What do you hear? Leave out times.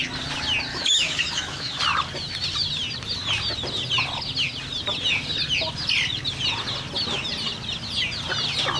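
A flock of chickens calling continuously: many short, high clucks and peeps overlapping.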